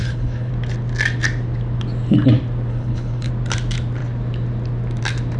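Cooked king crab leg shell being cracked and snapped apart by hand: a scattered series of sharp crackles and snaps, with a short low vocal sound just under two and a half seconds in.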